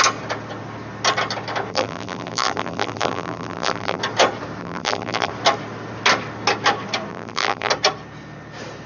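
Sharp metallic clicks and taps at uneven intervals, a few a second, from a hand wrench working on the mounting bolts of a car's front bumper from underneath.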